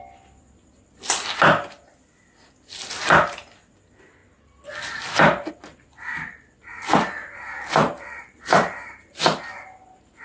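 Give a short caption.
Knife chopping through peeled pineapple onto a wooden cutting board: about two dozen sharp knocks at an uneven pace, with a couple of short pauses.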